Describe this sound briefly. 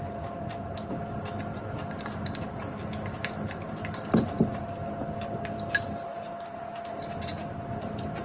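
Close-miked eating sounds: chewing and small mouth clicks, with a spoon scraping and tapping in a plastic cup, many short clicks through the whole stretch. A faint steady hum sits underneath.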